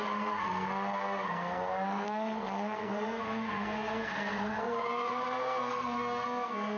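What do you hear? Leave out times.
Car doing donuts in a burnout: the engine is held at high revs, wavering slightly up and down, over continuous tire squeal.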